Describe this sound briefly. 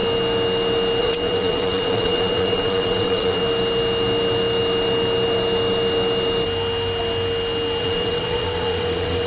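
Stopped subway train humming steadily at the platform: a constant mid-pitched tone with a fainter high whine over a wash of noise. The level jumps abruptly a few times.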